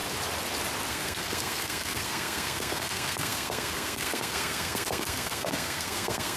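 Rain falling steadily as a soft hiss, with single drops plinking on top, more and louder from about two and a half seconds in.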